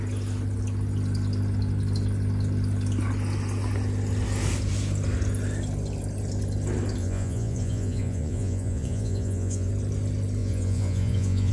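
Steady electric hum of aquarium equipment such as a pump or filter, with water trickling and dripping in the tank.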